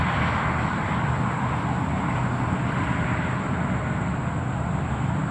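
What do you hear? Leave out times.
Steady rushing of distant road traffic, swelling and fading a little as vehicles pass.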